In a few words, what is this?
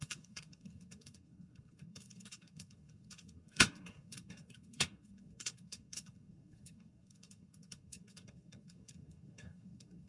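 wood fire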